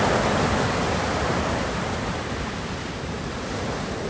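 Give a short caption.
Ocean waves breaking on a shore.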